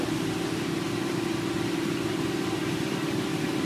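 Steady drone of an engine-driven pump running, with water gushing from its discharge hose and splashing into standing floodwater.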